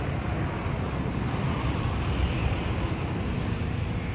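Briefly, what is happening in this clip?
Steady outdoor rumble of road traffic, heaviest in the low end, with a few faint passing tones late on.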